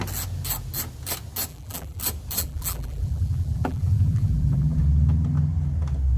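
Socket ratchet clicking about three times a second as a 10mm headlamp mounting bolt is turned out. In the last few seconds a louder low rumble swells and fades.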